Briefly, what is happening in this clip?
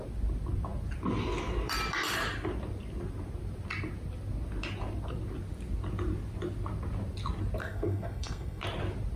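Close-miked eating sounds.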